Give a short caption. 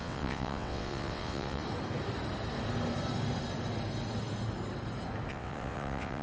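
Steady rumble of road traffic passing a street stall, with a few light clicks of a fork and plates.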